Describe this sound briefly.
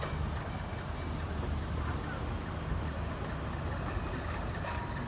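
Steady outdoor city noise: a continuous low engine drone from traffic and heavy machinery under a general hum.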